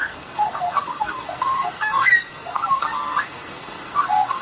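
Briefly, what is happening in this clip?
Australian magpies singing: a continuous run of quick, varied warbled notes.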